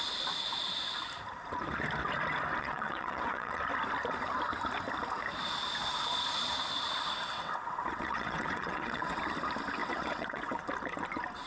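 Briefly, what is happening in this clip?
Scuba diver breathing through a regulator underwater.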